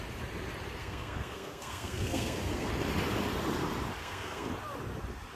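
Small waves breaking on a sandy beach, with wind buffeting the microphone; the surf gets louder from about two seconds in.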